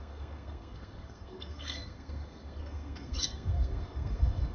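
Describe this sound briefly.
Ground woodpecker (Geocolaptes olivaceus) calling: about five or six short, sharp, high calls at irregular intervals, over a low rumble.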